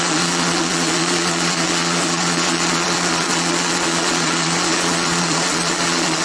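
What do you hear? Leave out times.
Countertop blender motor running at a steady, unchanging speed, blending a thin liquid pudim batter of eggs, condensed milk and milk.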